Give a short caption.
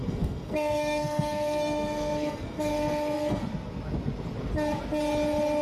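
Rumble of a moving passenger train, heard from inside a carriage.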